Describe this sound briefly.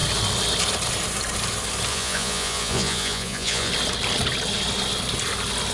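Water rushing into a stainless steel bowl as blanched greens are rinsed and swished by hand.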